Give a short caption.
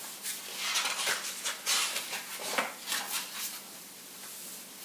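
Paper pages of a large picture book being turned by hand.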